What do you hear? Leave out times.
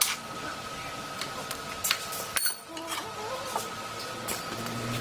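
Scattered metal knocks and clinks as the rusty air compressor's electric motor is worked loose and lifted off the tank.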